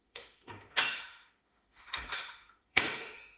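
Fine china saucers clinking against other porcelain as they are set in place: a few sharp clinks, the loudest a little over half a second in, and a sharp one near the end that rings briefly.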